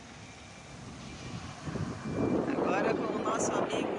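Motorhome on the move: steady road and engine noise, getting louder about two seconds in.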